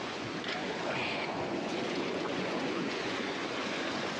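Choppy sea washing and splashing against granite jetty rocks, a steady rush of surf.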